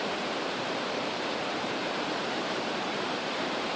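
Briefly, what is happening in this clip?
Glacier-fed Weisse Lütschine river rushing in white water over rocks through a narrow gorge: a loud, steady, unbroken rush of water.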